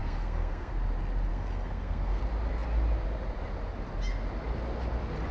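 Wind buffeting the camera microphone as a steady, fluttering low rumble over open-air city ambience, with a brief high chirp about four seconds in.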